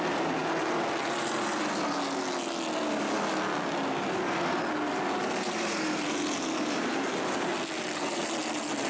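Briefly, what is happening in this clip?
A pack of short-track race trucks running at racing speed, several engines at once, the engine note sliding down in pitch again and again as trucks go by.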